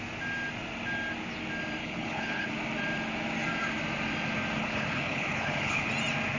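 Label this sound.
mixer truck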